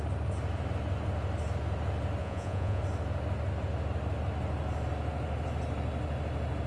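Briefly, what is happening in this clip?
A train at a station platform: a steady low running hum of its machinery under a broad noise, with a few faint, short high squeaks.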